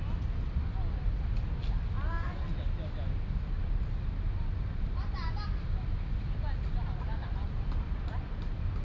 In college, Children are learning to climb a tree
Zhongzheng District, Taipei City, Taiwan, 4 March, ~15:00